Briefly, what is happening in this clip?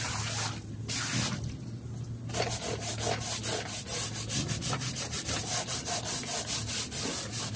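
Fast, rhythmic scrubbing against a rug's pile, in two long spells with a broken, patchier stretch between them.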